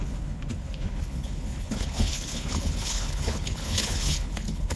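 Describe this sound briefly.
A plastic bag crinkling and rustling in bursts as water bottles and food are packed into it by hand, with a couple of sharp clicks, over the steady low rumble of an idling vehicle engine.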